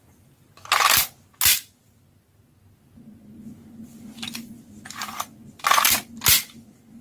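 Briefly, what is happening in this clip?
Airsoft 1911 pistol being reloaded over and over.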